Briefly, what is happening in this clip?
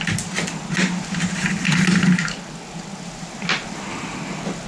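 Screwdriver undoing the small screws that hold a Sinclair QL's microdrive units: scattered light clicks and ticks in small clusters as the tip seats and the screws turn out.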